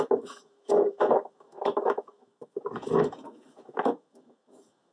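A run of about five clunks and scrapes, with a short ring after some of them, as the CabKing lapidary machine's motor unit is set down and shifted into place on its mounting studs.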